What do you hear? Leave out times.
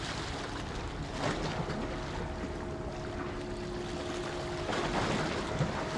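Sea waves washing and sloshing against a tetrapod breakwater, swelling up several times, with wind buffeting the microphone.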